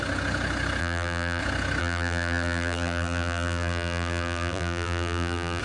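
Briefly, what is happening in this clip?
Land Rover Discovery's engine running at a low idle as it crawls down a rutted, stony track.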